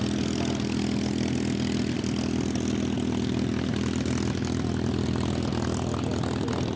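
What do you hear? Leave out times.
Merlin V12 piston engines of P-51D Mustang and Hispano Buchon fighters running steadily at low power as the aircraft taxi past.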